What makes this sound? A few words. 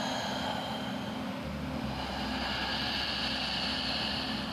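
breathing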